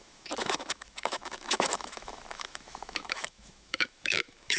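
Male western capercaillie in display at close range: a scatter of sharp clicks and several short noisy calls.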